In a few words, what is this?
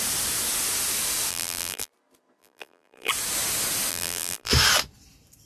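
drill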